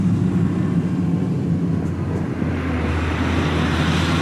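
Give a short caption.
Caterpillar 120K motor grader's diesel engine working under load as the blade pushes soil into a pipe trench.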